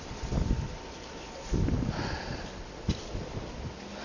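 Strong cyclone wind gusting against the microphone in irregular low rumbling buffets, strongest about half a second in and around two seconds in. A single sharp click about three seconds in.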